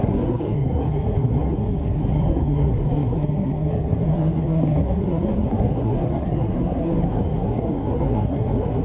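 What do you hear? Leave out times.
Motorcycle engine running at road speed.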